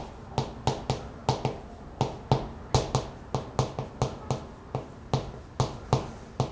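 Chalk striking a chalkboard as characters are written: a quick, irregular run of sharp clicks, about three a second.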